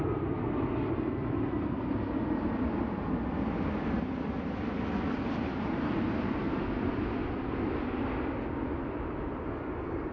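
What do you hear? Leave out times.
Airbus A380's four Rolls-Royce Trent 900 turbofans on final approach passing close by: a steady loud jet roar with whining tones that bend down in pitch as the aircraft goes past.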